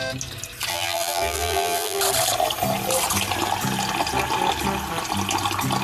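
A thin stream of water pouring into an empty white plastic electric kettle, a steady splashing fill that starts about a second in.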